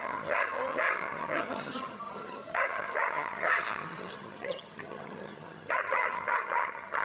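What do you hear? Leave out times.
Large black working dog barking hard and repeatedly at a protection helper while held back on the leash.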